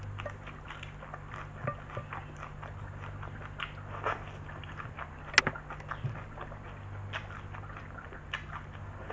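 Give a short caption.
Close-miked eating: a person chewing and biting mouthfuls of spaghetti and raw kenikir greens, with irregular wet smacks and clicks of the mouth.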